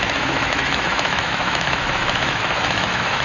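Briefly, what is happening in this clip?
Model coal train's hopper cars rolling past on model track: a steady, dense rattle of small wheels on rail, like rain.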